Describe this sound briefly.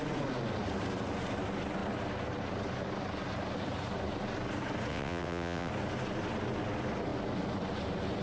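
U.S. Coast Guard MH-65 Dolphin helicopter hovering close overhead during a basket hoist, its rotor and engines running loud and steady, with the pitch of its tones wavering slowly up and down.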